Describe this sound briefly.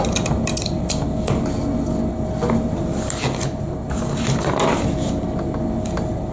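Plastic LEGO bricks being handled and pressed together on a wooden table: scattered sharp clicks.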